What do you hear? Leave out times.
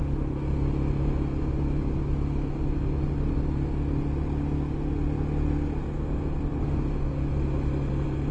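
BMW F700GS parallel-twin motorcycle engine running steadily under way, with wind and road noise.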